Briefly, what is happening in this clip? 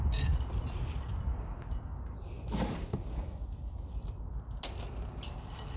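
Gritty bonsai soil mix poured into a terracotta pot around an elm's roots, in several noisy pours with sharp clicks of grit striking the pot.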